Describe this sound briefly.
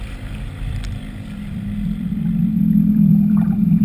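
Wind and water sound on a small open boat, with scattered knocks from gear being handled.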